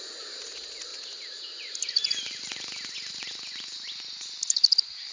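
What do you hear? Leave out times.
Summer outdoor nature ambience.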